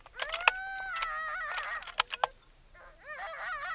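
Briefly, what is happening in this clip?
Drawn-out howling calls that rise and bend in pitch, of the coyote kind, with a few sharp clicks among them.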